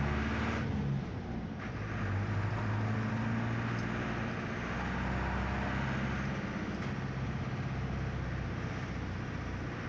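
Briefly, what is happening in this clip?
Otokar M-2000 minibus's air-cooled Deutz F4L912 four-cylinder diesel engine heard from inside the cabin while driving, its note rising and falling in pitch with the revs.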